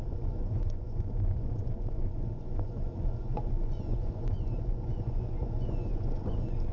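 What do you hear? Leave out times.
Wind rumbling steadily on the microphone of a camera riding on a moving road bicycle.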